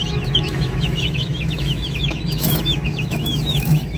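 Chicken chicks peeping: a rapid, unbroken run of short high peeps, several a second.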